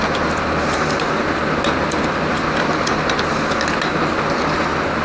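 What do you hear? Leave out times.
Small screwdriver tip scraping and ticking against the 10 mm bolt heads in the valley of a GM 5.3 DOD V8, picking out caked dirt: a few faint scattered clicks over a low steady hiss.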